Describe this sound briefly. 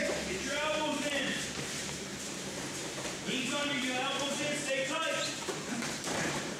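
A man's voice shouting coaching calls in a large, echoing practice room.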